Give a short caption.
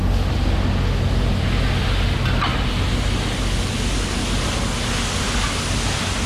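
Steady low machine hum under a constant rushing noise.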